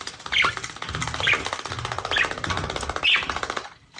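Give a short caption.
Budgerigars chattering: a dense run of rapid chirps, squawky notes and warbling.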